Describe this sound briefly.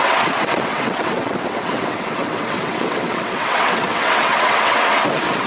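Heavy thunderstorm downpour.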